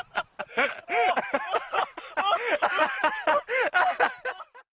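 Loud laughter in rapid, pitched bursts, several a second, with no words, cutting off suddenly near the end.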